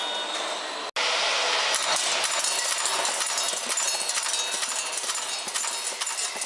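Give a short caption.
Steel-strip straightening and cutting line running.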